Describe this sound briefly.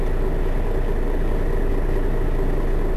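Mercedes-Benz Citaro city bus's rear-mounted engine idling steadily while the bus stands still.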